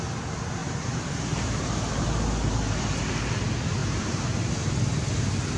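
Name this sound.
ambient noise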